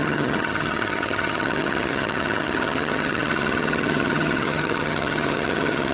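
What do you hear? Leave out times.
Single-cylinder diesel engine of a two-wheel walking tractor (power tiller) running hard as it hauls a loaded trailer through mud, with a rapid chugging beat.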